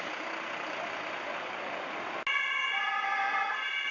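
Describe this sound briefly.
Steady street and engine noise.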